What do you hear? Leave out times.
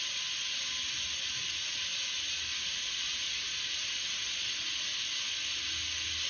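Electric motor and gear train of a motorised LEGO Technic mobile crane model whirring as the boom lowers. Two short runs come first.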